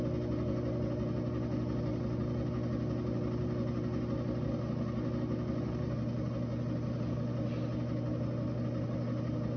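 Round-column Rong Fu-type mill-drill running steadily, its spindle turning a spiral end mill as it mills a flat onto a steel bolt shaft. It makes a steady motor hum with a few fixed tones. A higher tone in the hum drops out about two-thirds of the way through.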